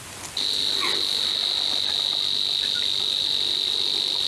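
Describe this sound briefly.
A steady, high-pitched buzzing trill, typical of a cricket.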